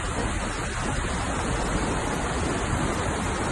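Steady, dense rush of a large waterfall plunging into a gorge.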